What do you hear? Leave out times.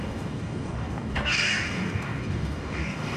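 Kittens mewing.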